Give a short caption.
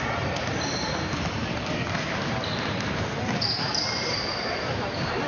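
Basketball being played on an indoor hardwood court: many short, high sneaker squeaks on the floor through most of the stretch, over a bouncing ball and indistinct voices echoing in the gym.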